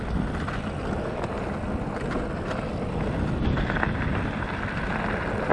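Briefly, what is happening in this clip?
Felt Decree 3 mountain bike ridden over a dirt trail: steady tyre rumble and drivetrain rattle.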